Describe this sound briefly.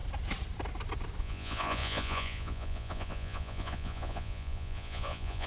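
Light clicks and taps from a clear plastic weatherproof outlet cover and a screwdriver being handled at the outlet, over a low steady rumble.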